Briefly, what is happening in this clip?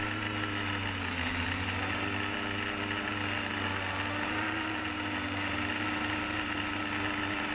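Quadcopter's four electric motors and propellers whirring steadily, heard up close from a camera riding on the craft: a loud, many-toned hum.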